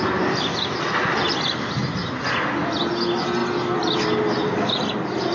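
Small birds chirping many times in quick succession over outdoor background noise, with a faint steady low hum from about halfway in.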